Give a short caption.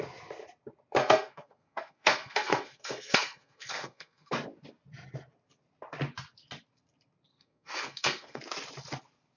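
Handling noise: irregular rustles, taps and scrapes of cardboard card boxes and plastic card cases being moved about and put away, in quick uneven bursts with short gaps between.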